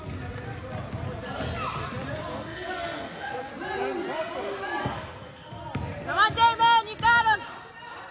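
Youth basketball game in a gym: a ball dribbling on the hardwood court under a mix of voices echoing in the hall, then several loud, high-pitched shouts near the end.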